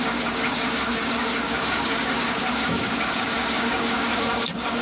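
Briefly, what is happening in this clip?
Grain running out of a hopper-bottom trailer into a jump auger, the auger flighting turning in it, over a steady engine drone that powers the augers.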